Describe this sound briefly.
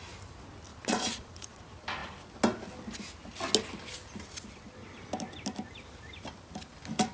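Scattered small clicks, taps and rustles of hands and a screwdriver working the wires and terminal screws of a replacement 110-volt plug.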